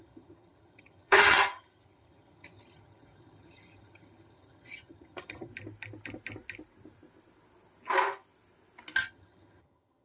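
Steel slotted spoon knocking and scraping against an iron karahi while lifting fried nimki out of the oil: a loud clatter about a second in, a run of small clinks around six seconds, and two more clatters near the end.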